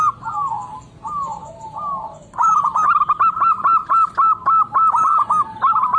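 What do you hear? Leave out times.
Zebra dove (perkutut) cooing: phrases of quick, rippling coos, repeated one after another with short pauses between them.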